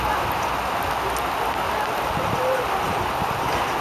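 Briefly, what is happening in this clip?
Ambience of an outdoor football match.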